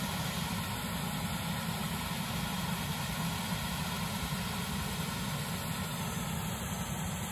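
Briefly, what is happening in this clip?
Air-ambulance helicopter running on the ground, its turbine engines and main rotor turning steadily before takeoff.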